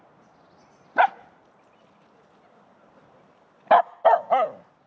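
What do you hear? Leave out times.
Finnish Spitz barking in excitement at a frozen pond.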